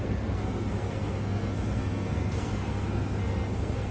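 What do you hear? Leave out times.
Steady rumble and hiss of a jet airliner's engines running at an even power, with a deep hum underneath and no rise or fall in pitch.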